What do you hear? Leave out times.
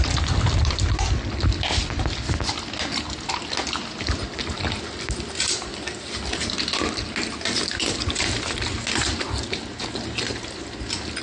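Dogs eating shredded chicken in broth from stainless steel bowls.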